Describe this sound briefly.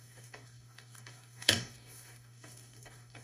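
A convertible laptop being handled and flipped from tablet to laptop mode on a wooden table.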